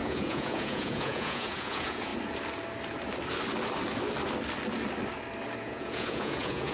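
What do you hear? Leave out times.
Hoover vacuum cleaner running and sucking up a test mess of debris.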